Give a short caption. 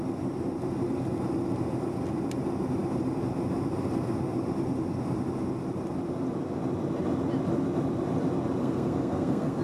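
Steady drone of an airliner cabin in flight.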